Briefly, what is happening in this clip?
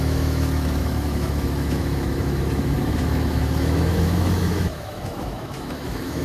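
ATV engine running as the quad is ridden, its pitch rising and falling with the throttle.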